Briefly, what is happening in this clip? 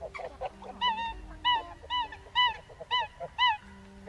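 Eurasian coots calling.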